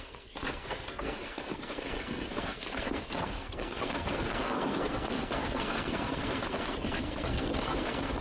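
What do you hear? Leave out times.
Mountain bike riding over a rough, rocky trail: continuous rattle and clatter of the bike, with frequent knocks as the wheels hit rocks, tyre noise, and wind rumble on the action camera's microphone.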